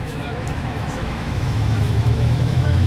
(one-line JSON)
{"title": "Tehran Province, Tehran, District, Shariati St, No., Iran - Streetnoise", "date": "2019-10-05 16:37:00", "latitude": "35.71", "longitude": "51.43", "altitude": "1219", "timezone": "Asia/Tehran"}